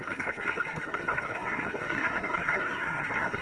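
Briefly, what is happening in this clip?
A scuba diver breathing through a Mares regulator underwater, recorded close up. Three slow breaths.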